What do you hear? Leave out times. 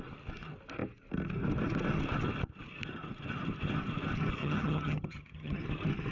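Wind buffeting the microphone of a moving action camera, a loud rumble with scattered clicks and knocks from handling.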